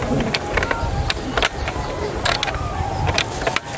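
A dozen or so short, sharp clicks and ticks at irregular intervals over a faint, steady outdoor background.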